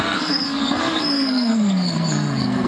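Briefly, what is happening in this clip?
Hillclimb race car engines revving hard under full throttle, with the pitch climbing and falling as they shift up through the gears and drop back under braking, over a run of cuts between different cars.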